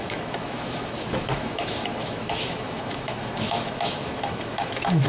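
Stylus tip tapping and clicking on a tablet screen during handwriting: a string of light, irregular ticks over a steady faint hiss.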